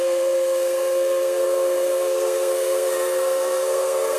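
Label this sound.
steam whistle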